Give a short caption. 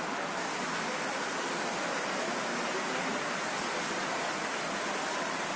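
Steady hiss of heavy rain, with faint voices underneath.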